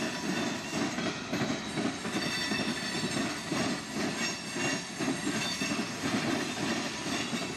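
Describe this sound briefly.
Freight train cars (flatcars, covered hoppers and tank cars) rolling past close by: a steady rumble with continuous clickety-clack of steel wheels over the rail joints and crossing tracks. Thin, high wheel squeal rises and fades at times over the rumble.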